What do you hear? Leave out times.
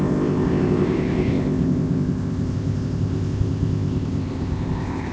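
BMW inline-four superbike engines with Akrapovic exhausts running loud and steady, over road traffic noise.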